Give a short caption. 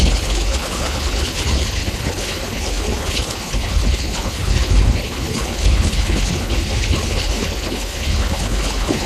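Staten Island Ferry under way: a low, uneven rumble of the boat's engines and wind buffeting the microphone, with a steady rush of noise above it.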